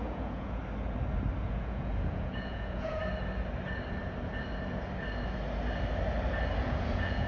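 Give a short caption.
Metrolink commuter train with a diesel locomotive approaching and pulling past, its low engine and wheel rumble growing steadily louder.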